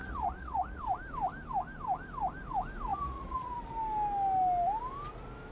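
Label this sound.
police siren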